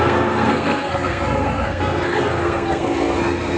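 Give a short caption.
River ferry's engine running steadily under way, heard from on board.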